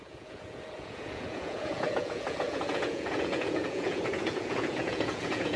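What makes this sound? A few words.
freight train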